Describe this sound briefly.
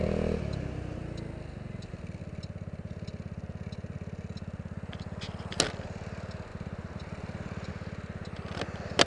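Genuine Buddy 150cc scooter engine on the move.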